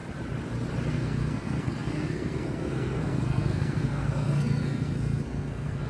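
Motorbike and scooter traffic streaming past at close range, their small engines running in a steady drone that grows louder around the middle as riders pass near. A short sharp sound comes near the end.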